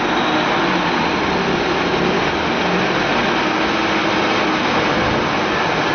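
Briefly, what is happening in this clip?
Heavy-haulage truck's diesel engine running steadily as it pulls a vessel-bridge trailer combination past at crawling speed, with a continuous rumble and tyre noise from the many axles on a wet road.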